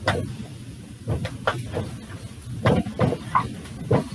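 Dry-erase marker writing on a whiteboard: about a dozen short, irregular scratchy strokes and taps, with a brief squeak near the middle.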